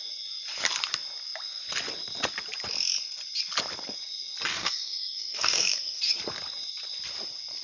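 Steady high-pitched night chorus of calling insects and frogs, with footsteps on wet leafy ground stepping about once or twice a second.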